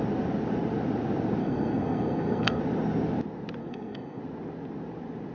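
Steady outdoor background noise, an even low rumbling hiss. It drops to a quieter hiss about three and a half seconds in, with one sharp click shortly before that.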